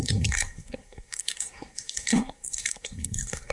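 Wet mouth sounds of a tongue and lips licking and pressing on the mesh grille of a Blue Yeti microphone at point-blank range: irregular clicks and smacks with low rumbling contact noise. The sounds thin out briefly in the middle, and a stronger smack comes about halfway through.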